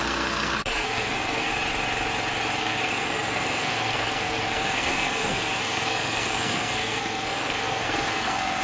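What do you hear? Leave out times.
Van-mounted pressure washer running steadily, with the hiss of the spray lance over a low machine hum.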